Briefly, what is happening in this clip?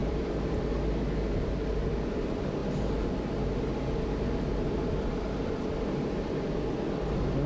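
Steady mechanical hum with an even hiss over it, unchanging throughout; the bolt being tightened makes no distinct sound above it.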